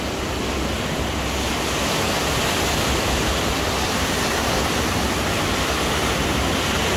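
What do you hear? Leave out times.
Surf breaking and washing onto the shore, with wind buffeting the microphone in a low rumble.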